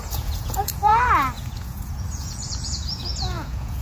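A person's voice gives a short high call that rises and falls about a second in, and a fainter one near the end. Between them comes a quick run of high, thin bird chirps, over a steady low rumble.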